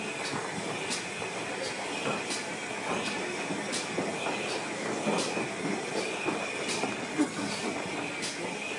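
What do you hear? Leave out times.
Steam-hauled passenger train running slowly into a station platform, heard from an open carriage window.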